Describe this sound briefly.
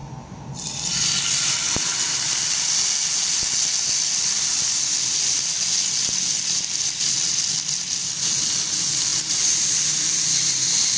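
Marinated lamb frying in hot oil in a small metal pan.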